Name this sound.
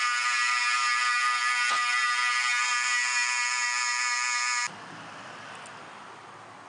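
fire alarm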